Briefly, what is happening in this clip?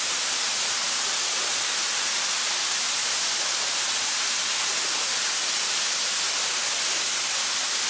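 Steady rush of flowing cave water heard as an even hiss.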